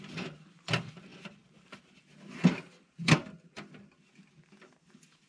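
A person moving about and handling camp gear: irregular knocks, scrapes and rustles, the sharpest knocks about two and a half and three and a half seconds in.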